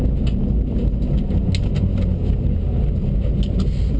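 Dacia Duster rally car on the move, heard from inside the cabin: a steady low engine and road rumble, with a few short sharp knocks.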